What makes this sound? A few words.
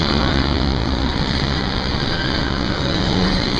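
moped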